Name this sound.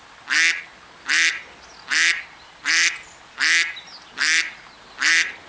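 duck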